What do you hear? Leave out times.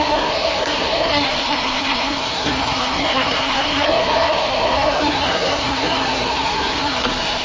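Diode laser engraver rastering a photo: the gantry's stepper motors whine, rising in pitch, holding.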